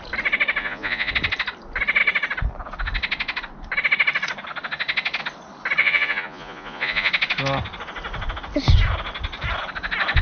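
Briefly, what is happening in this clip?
Frogs croaking in chorus.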